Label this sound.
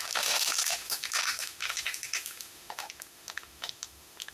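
plastic wrapper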